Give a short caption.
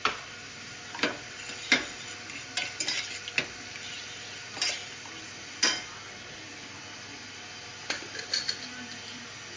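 Metal cutlery clinking and scraping against a stainless steel saucepan while stirring steamed fish and prawns.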